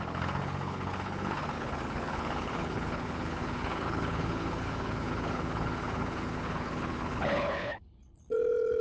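An engine running steadily for about eight seconds, then cutting off suddenly. Near the end a steady beep sounds for about a second.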